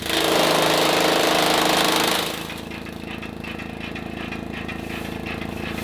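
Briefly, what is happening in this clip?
Chaff cutter chopping green fodder, its machinery running steadily. It grows louder in three long stretches as the fodder is fed through the blades.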